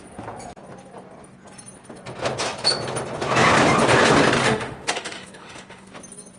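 Keys jangling and clicking at a door lock while a door is unlocked and opened, loudest about halfway through. The sound cuts off suddenly near the end.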